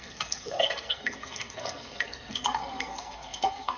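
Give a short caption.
Water dripping and trickling in a dense, irregular patter of drops, played back as a recording over a hi-fi loudspeaker system.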